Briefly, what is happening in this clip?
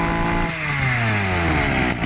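Small two-stroke engine of a used Japanese brush cutter being test-run.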